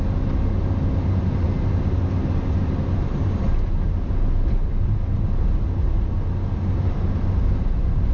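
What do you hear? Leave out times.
Caterpillar 335 excavator's diesel engine running steadily with a deep hum.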